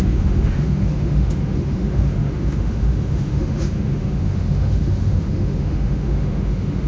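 Cabin noise inside an Airbus A321-231 on the ground after landing: a steady low rumble with a steady hum running under it, and a few faint ticks.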